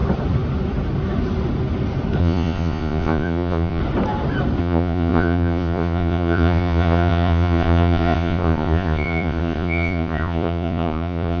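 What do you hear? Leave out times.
Electric passenger train running, heard from inside the carriage: a steady rumble of wheels on rails, with a few sharp clicks and scattered brief high squeals from the wheels.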